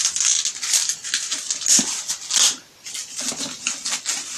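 Plastic food-storage containers being handled, rustling faintly, with two sharp plastic knocks about two seconds in, a little over half a second apart.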